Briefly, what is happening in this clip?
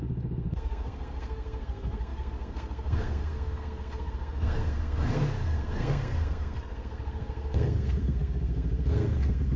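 Kawasaki Ninja 400 parallel-twin engine idling and being revved up and let fall back several times. Its exhaust note is heard with the stock silencer and with an M4 slip-on in turn.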